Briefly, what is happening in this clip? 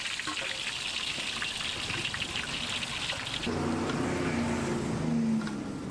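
Cubes of yellow tofu frying in hot oil in a large wok.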